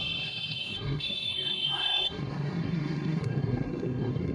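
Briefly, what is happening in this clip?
Motor scooters and cars of a convoy passing close by, their engines running.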